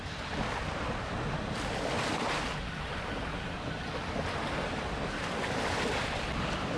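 Ocean surf washing onto the beach with wind buffeting the microphone: a steady rush, with two louder swells of breaking waves about two and five and a half seconds in.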